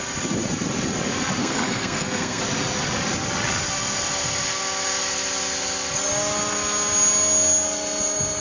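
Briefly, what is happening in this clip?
Align T-Rex 500 electric RC helicopter in flight: a steady pitched whine from its motor and rotors that shifts in pitch several times as it flies aerobatics.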